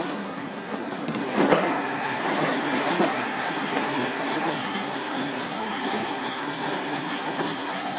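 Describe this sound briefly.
Onboard running sound of a KiHa 47 diesel railcar with its original DMF15HSA engine: wheels clicking over rail joints.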